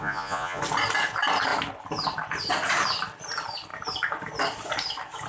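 Wooden spatula stirring a thick fish curry in an aluminium wok, with irregular scraping strokes against the metal.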